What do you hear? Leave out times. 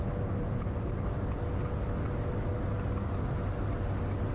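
Mercury 300XS outboard on a bass boat running steadily at high speed, mixed with heavy wind noise on the microphone and the hull rushing over the water.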